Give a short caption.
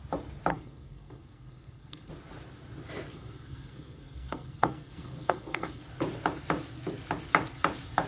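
Minced meat (kefta) and chopped onion frying in a coated pot, stirred and broken up with a wooden spoon as it browns: a steady low sizzle under repeated scrapes and knocks of the spoon against the pot.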